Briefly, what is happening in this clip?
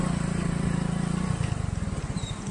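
Motorcycle engine running steadily.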